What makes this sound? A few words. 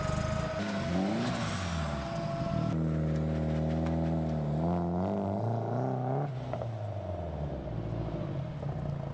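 car engine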